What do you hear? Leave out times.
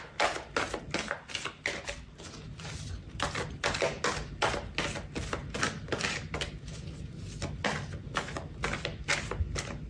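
A deck of tarot cards being shuffled by hand.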